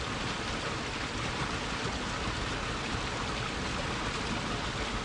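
Creek water rushing steadily over a small cascade between boulders, an even, unbroken rush.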